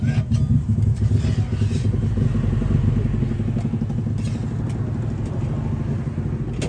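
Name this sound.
engine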